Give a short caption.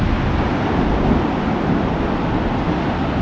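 Ocean surf washing steadily on a wide sandy beach, with wind buffeting the microphone.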